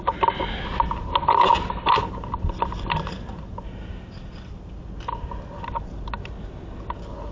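Handling noise from an airsoft player's gear and rifle: a quick run of clicks, knocks and scrapes, loudest about two seconds in, then only a few faint ticks.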